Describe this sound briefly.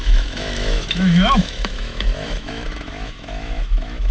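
Dirt bike engine running and revving in irregular bursts as a rider climbs a rocky slope, with a steady low rumble underneath.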